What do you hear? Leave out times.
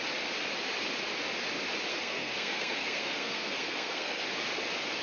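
Steady, loud rush of falling water from the Iguazu Falls cascades and the white-water river churning below them.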